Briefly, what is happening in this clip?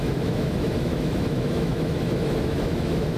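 Steady cabin drone of a McDonnell Douglas MD-90 in its climb: a constant rush of airflow with a low, even hum from its two tail-mounted IAE V2500 turbofans.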